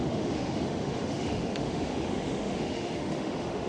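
Steady low rumble of surf breaking on the reef, mixed with wind on the microphone.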